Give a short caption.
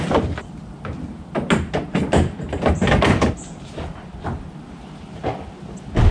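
Handling noise.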